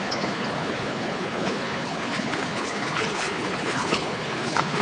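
Steady rushing outdoor background noise with a few faint ticks and clicks through it.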